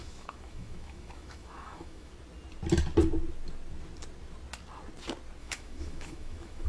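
Close-miked chewing of a mouthful of food, with scattered light clicks and a louder knock about two and a half seconds in.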